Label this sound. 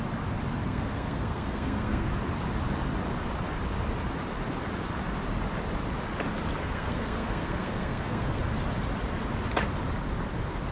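street ambience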